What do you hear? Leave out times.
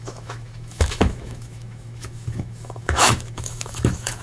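A cardboard box of trading cards being handled on a table.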